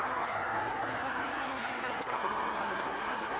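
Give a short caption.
Steady rushing noise of road traffic, cars passing close by on the road.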